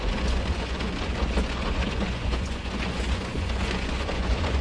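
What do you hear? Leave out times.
Heavy rain falling on a car's roof and windows, heard from inside the cabin as a steady patter over a low rumble.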